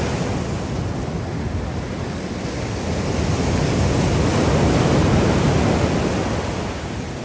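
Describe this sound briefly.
Surf.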